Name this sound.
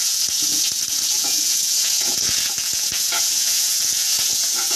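frying onions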